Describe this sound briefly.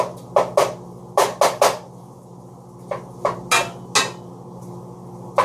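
A spoon knocking and scraping against a cooking pot as meat is stirred while it browns.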